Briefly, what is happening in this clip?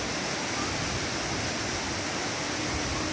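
Waterfall rushing.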